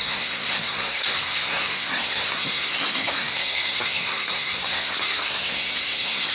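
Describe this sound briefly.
A steady, high-pitched drone of an insect chorus, with a few faint light clinks of spoons on steel plates.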